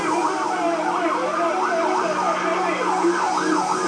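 Police car sirens on yelp, several overlapping, each sweeping quickly up and down in pitch a few times a second, heard through a television's speaker.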